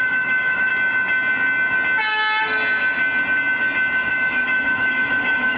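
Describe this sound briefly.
Railroad grade crossing warning bell ringing continuously while the signals are active.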